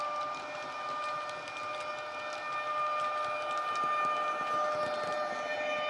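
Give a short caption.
Model railway sound decoder playing the electric whine of an ÖBB Taurus locomotive: a steady, pitched drone that holds one note with its overtones.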